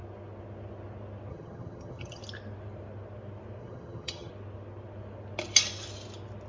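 A metal ladle scooping custard mixture from a stainless steel bowl and pouring it into ceramic ramekins: small liquid splashes and drips, with a sharp clink of the ladle against the bowl about five and a half seconds in, over a steady low hum.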